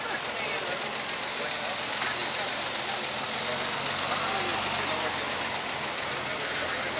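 Mercedes-Benz W113 SL 'Pagoda' straight-six engine idling steadily, a little louder from about halfway through, under the chatter of a crowd.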